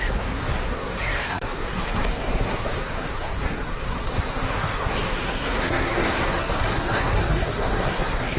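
Surf washing and splashing against the rocks of a stone jetty, with wind buffeting the microphone.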